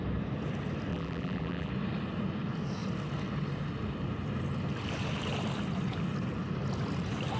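Steady lakeshore wind on the microphone and small waves lapping, with a Brienzersee passenger ship's engine running faintly in the distance as it comes in to the landing.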